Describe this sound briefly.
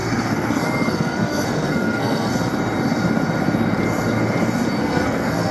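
Mil Mi-8 helicopter's twin turboshaft engines running with a steady high whine over the rapid, even beat of the main rotor as it taxis across the apron.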